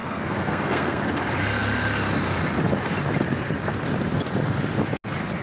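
Engine and road noise from riding a motorbike, with wind on the microphone and traffic passing. The sound cuts out for an instant about five seconds in.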